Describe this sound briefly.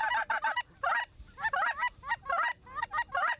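A flock of snow geese calling: many overlapping honks in a dense, near-continuous chorus.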